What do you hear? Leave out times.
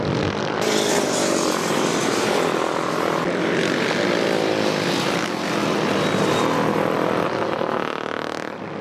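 Several historic racing motorcycles passing through a bend one after another. Their engine notes rise and fall in pitch as each bike goes by, loud and overlapping throughout.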